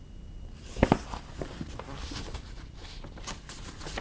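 Book and paper being handled at a desk: a soft knock about a second in, then a run of light, irregular rustles and clicks.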